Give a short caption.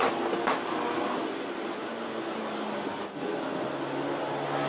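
Metal clinks, taps and knocks of a starter motor being taken apart by hand, its parts and hand tools set down on a wooden bench, scattered throughout.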